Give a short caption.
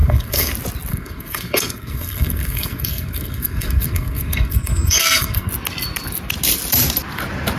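Kitchen utensils and dishes clinking and knocking during food preparation.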